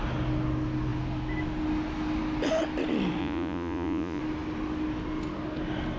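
Outdoor street ambience: a steady mechanical hum over a low traffic rumble. A brief vocal sound, like a cough or grunt, comes about three seconds in.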